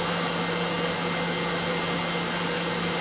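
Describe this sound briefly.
Hot air rework station blowing at 350 °C and 20% airflow while heating a circuit-board chip to melt its solder.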